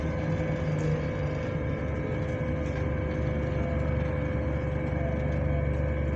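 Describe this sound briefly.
Inside a Go-Ahead London Enviro400H hybrid double-decker bus under way.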